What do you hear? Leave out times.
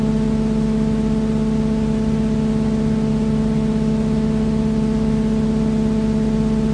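Steady hum made of a few fixed tones over even hiss, unchanging in pitch and level throughout.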